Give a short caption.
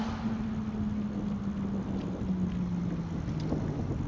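Road traffic heard from a moving bicycle: several cars pass one after another.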